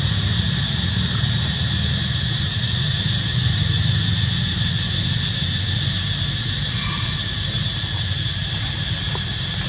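Steady outdoor background: a continuous high hiss over a low rumble. A brief faint squeak comes about seven seconds in.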